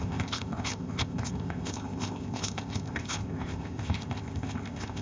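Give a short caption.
A Dalmatian eating dry kibble from a bowl: a fast, irregular run of crunches and clicks as it chews, over a steady low hum.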